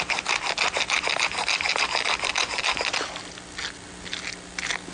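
Pepper mill grinding peppercorns: a quick, even run of gritty rasping clicks, about six a second, that stops a little over three seconds in.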